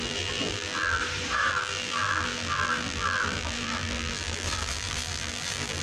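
A crow cawing five times in quick succession, over a faint steady hum. Near the end, faint scraping of a metal ladle stirring in the pot begins.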